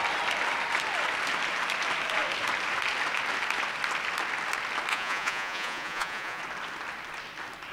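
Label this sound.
audience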